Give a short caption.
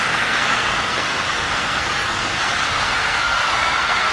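Electric locomotive hauling a long intermodal freight train of trailers and containers past.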